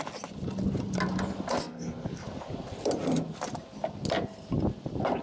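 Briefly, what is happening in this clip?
Pneumatic nail gun firing into wooden studs while the studs are knocked and handled into place: a string of sharp, irregular bangs and clacks.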